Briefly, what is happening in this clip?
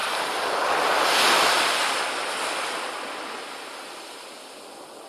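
Ocean surf on a sandy beach: small waves breaking and washing up the shore.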